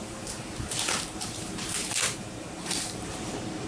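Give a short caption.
Scattered sharp clicks, knocks and crinkles of sheet pans and plastic wrap being handled and dough being worked by hand on a worktable, over a steady low hum.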